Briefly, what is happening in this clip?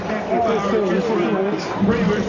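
Several voices talking over one another in a busy outdoor crowd, with a steady low hum underneath.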